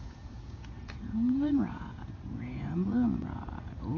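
A man's voice making two drawn-out, wordless vocal calls, each rising then falling in pitch, the first about one and a half seconds in and the second about three seconds in.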